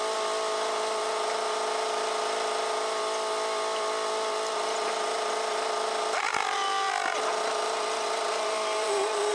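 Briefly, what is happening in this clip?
Concrete mixer truck running with its drum turning, a steady mechanical whine of several level tones.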